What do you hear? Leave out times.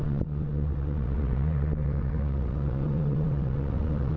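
Twin Garrett TPE331-10 turboprop engines of a Turbo Commander 690B droning steadily, heard inside the cockpit.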